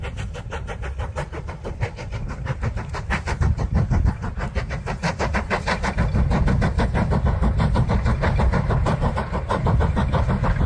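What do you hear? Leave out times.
Steam-hauled train passing, a fast rhythmic beat of the locomotive working and the wheels running on the rails.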